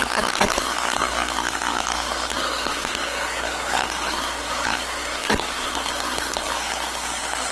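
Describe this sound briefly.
A steady buzz that does not change in pitch.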